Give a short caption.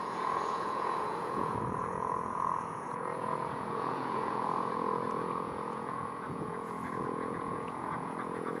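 Airbus A320-200 jet airliner on landing approach flying low past.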